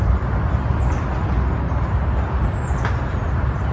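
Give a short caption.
Steady low wind rumble on the microphone over an open field, with a few faint, high chirps that fall in pitch.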